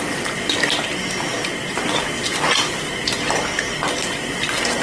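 Metal spoon stirring crayfish in water in a stainless steel stockpot: soft sloshing with a few scattered clinks of the spoon against the pot, the sharpest a little under three seconds in.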